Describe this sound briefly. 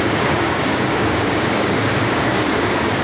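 Hail and rain falling hard on roofs and paving: a dense, steady hiss made of countless small hits.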